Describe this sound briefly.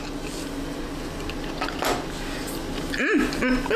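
A few light clinks and knocks of a fork and dishes over a steady low hum.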